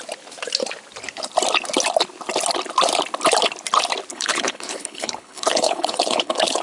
Dog lapping up water from a bowl in the yard. Please write in the comments where you used this sound. Thanks!
liquid, gurgling